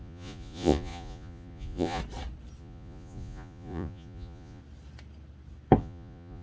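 Chef's knife slicing a tomato on a wooden cutting board: a few scattered soft knocks and scrapes of the blade against the board, the sharpest one about six seconds in.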